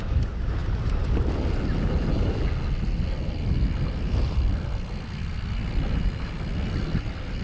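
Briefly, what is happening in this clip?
Wind buffeting the camera microphone over the rumble and rattle of an Orbea Rallon enduro mountain bike rolling along a rough grassy track.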